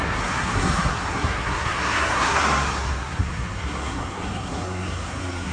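Road traffic noise with a steady low rumble; a vehicle passes and swells loudest about one and a half to two and a half seconds in, then fades.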